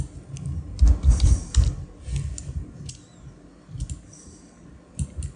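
Scattered computer mouse and keyboard clicks, busiest in the first two seconds, with some soft low thumps among them.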